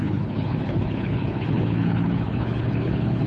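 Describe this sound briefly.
Motorcycle engine running steadily while the bike rides along a road, with a rushing haze of wind and road noise around it.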